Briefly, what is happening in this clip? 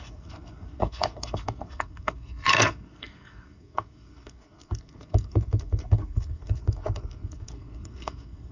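Craft stamps and paper being handled on a desk: scattered light clicks, taps and scratching.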